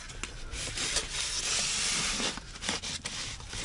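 Foil-faced PIR insulation board (IKO Enertherm) rubbing and scraping as it is pushed down into a tight gap between neighbouring boards and the wall edge: a long hissing scrape about a second in, with a few light knocks.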